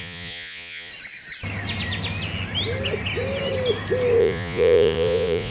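Wood pigeon cooing, a run of about five soft, low coos starting about two and a half seconds in, over faint high chirps of small songbirds.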